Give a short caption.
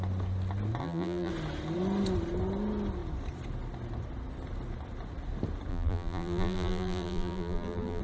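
Dodge Durango SRT's 6.4-litre HEMI V8 heard from inside the cabin, its note rising and falling as the throttle is eased on and off at low speed, over a steady rumble from rough ground, with occasional sharp knocks from the body and suspension over bumps.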